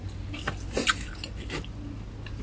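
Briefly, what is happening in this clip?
A person chewing and eating food close to the microphone, with faint, irregular crunches and clicks.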